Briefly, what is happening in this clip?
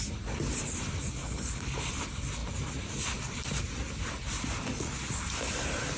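Soft rustling and scraping of giant tube yarn handled by bare hands as stitches are pulled through, with a few small ticks and a faint steady hiss underneath.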